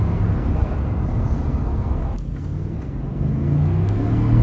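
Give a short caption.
Ford F-150's 5.0L V8 breathing through an S&B cold air intake, heard from inside the cab while driving.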